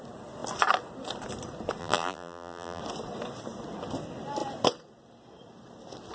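Kick scooter rattling and rolling over asphalt, with several sharp clacks, the loudest about five seconds in.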